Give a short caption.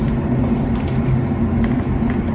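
Plastic fork and knife cutting and scraping food in a styrofoam takeout container, with scattered small clicks and scrapes over a steady low hum.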